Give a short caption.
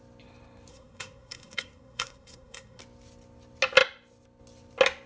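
A deck of tarot cards being shuffled and squared by hand, giving a string of light card clicks and taps.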